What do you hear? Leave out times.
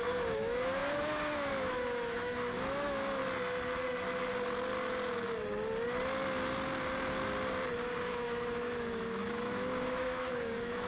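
Quadcopter's electric motors and propellers whining in flight, heard close from the onboard camera. The pitch keeps swooping up and down with the throttle, over a steady hiss.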